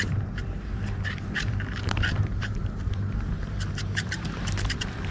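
Irregular clicks and scrapes of hands working a fishing reel's handle, over a steady low hum.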